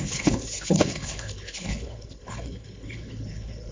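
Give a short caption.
Toyota Land Cruiser 76 driving over a rough, rutted dirt track, heard from inside the cab: a steady low engine drone with knocks and rattles from the bumps.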